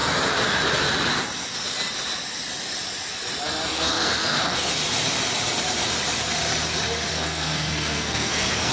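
Compressed air hissing steadily out of a lorry's tyre valve as it is held open, deflating the tyre.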